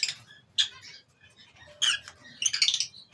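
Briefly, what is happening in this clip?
Lutino peach-faced lovebirds chirping and screeching in short, high-pitched bursts.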